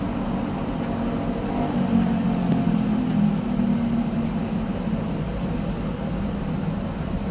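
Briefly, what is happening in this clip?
Steady road and engine noise of a Toyota RAV4 driving, heard from inside the cabin.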